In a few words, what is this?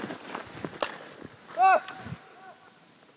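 paintball gun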